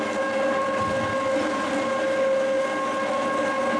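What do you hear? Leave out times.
Industrial electric meat mincer running with a loud, steady whine of constant pitch while beef is fed through it.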